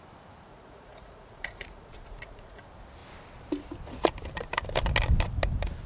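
Light metallic clinks and ticks of an aluminium Trangia saucepan being set onto the Trangia Storm Cooker's pot supports. A couple of clicks come early, then the clinks crowd together in the second half over a low rumble.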